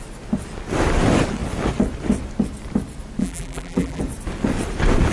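Marker pen writing on a whiteboard: a run of short strokes and taps as an equation is written out, with a longer stroke about a second in.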